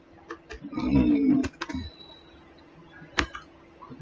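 Computer keyboard keys being typed: a handful of separate, sparse key clicks. A short murmured voice sound comes about a second in.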